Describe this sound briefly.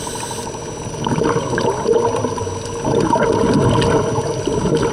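Scuba diver breathing through a regulator, heard underwater.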